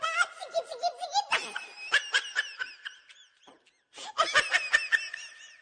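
High-pitched laughter in quick repeated bursts, breaking off for a moment a little past the middle and then starting up again.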